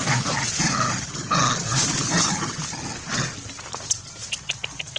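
Macaques giving harsh, growling threat calls during a brief scuffle, followed near the end by dry leaves crackling in short clicks.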